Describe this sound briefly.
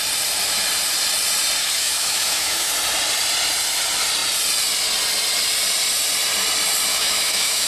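Safety valve of a Chinese QJ-class 2-10-2 steam locomotive blowing off: a loud, steady hiss of steam venting straight up from the top of the boiler. This is the sign that the boiler has reached full working pressure.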